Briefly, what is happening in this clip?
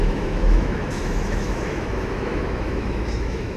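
Road traffic on the street below, heard through an open window.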